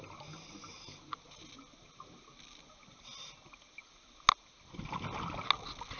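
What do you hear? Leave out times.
Scuba diver breathing through a regulator underwater.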